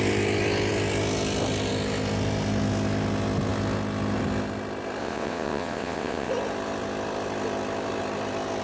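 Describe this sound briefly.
Small outboard motor running steadily with the boat under way, a continuous engine hum.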